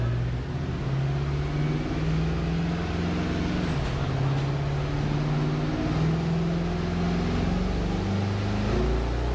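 Old pickup truck's engine running under load on a chassis dyno, its pitch stepping up and down, then rising steadily near the end as it revs higher.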